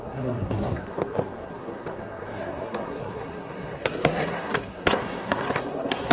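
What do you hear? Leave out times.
Skateboards rolling on a smooth concrete floor, with repeated sharp clacks of boards striking the floor, ramps and ledges.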